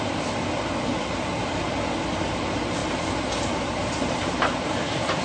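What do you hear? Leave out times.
Steady background noise of the room, a low hum with hiss, and a few faint clicks.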